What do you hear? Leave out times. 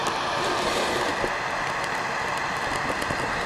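A hand-held flame jet hissing steadily as it is played on a burning plastic action figure, with a few faint crackles.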